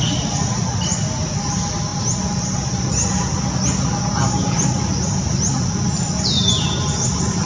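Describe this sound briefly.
Steady high-pitched insect chorus of forest crickets or cicadas.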